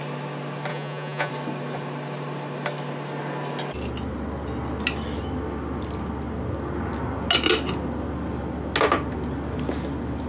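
Hands mixing flour and liquid in a metal baking pan: soft scraping and light ticks against the pan. A little past halfway there are two sharp clinks close together, then a third about a second and a half later, typical of a glass jar knocking the pan's rim.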